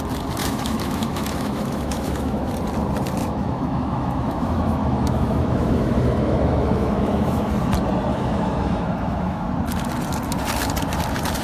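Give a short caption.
A plastic snack packet crinkling and rustling in the hand, with scattered sharp clicks and crackles of handling, over a steady low rumble.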